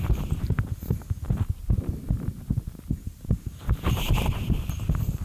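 A fast human heartbeat picked up by a phone's microphone held against the chest: a quick, steady run of low thuds. A soft hiss comes in briefly about four seconds in.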